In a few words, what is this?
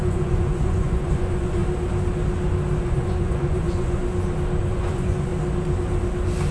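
laundry machinery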